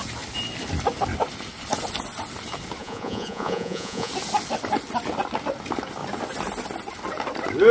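Farmyard livestock: scattered short clucks, grunts and rustling, then right at the end a loud, long moo from a bovine starts, rising in pitch before it levels off.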